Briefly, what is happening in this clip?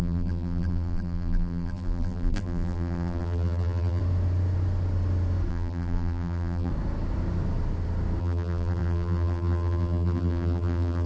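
Inside the cabin of a 2021 Perodua Ativa with a 1.0-litre three-cylinder turbo, cruising at highway speed.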